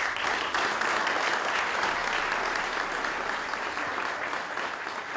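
Small seated audience applauding, a dense patter of hand claps that slowly eases off toward the end.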